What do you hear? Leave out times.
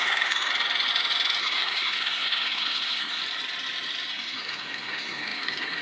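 Sound from the speaker of an OO-gauge Ruston & Hornsby 88DS model shunter: an ESU LokSound decoder playing a German Kö I diesel sound file, a rough, mechanical small diesel engine running.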